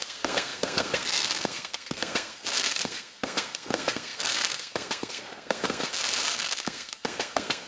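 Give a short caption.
Klasek Profi Fireworks Show 268, a 268-shot 20 mm calibre fireworks cake, firing.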